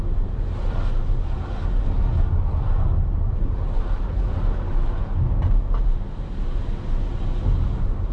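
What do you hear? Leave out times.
Vehicle engine and road noise while driving: a steady low rumble with no break.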